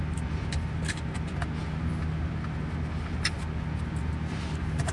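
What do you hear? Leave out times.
Small clicks and ticks of hand-assembling plastic RC car parts.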